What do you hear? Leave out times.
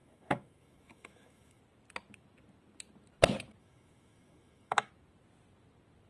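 Utility knife blade chopping through a wax stick on a board.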